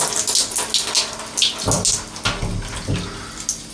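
Water spraying from a handheld shower head onto a wet cat's fur as the soap suds are rinsed off, the spray splashing unevenly.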